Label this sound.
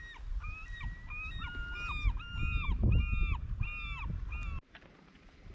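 gull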